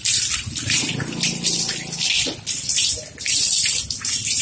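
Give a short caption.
Water from a garden hose splashing and spattering on a dog's wet coat and onto a tiled floor, uneven and irregular as the stream is moved over the dog.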